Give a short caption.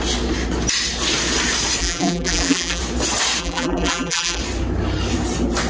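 Continuous rustling and scraping handling noise from an aluminium camera tripod as its legs are adjusted for height, with a few light knocks.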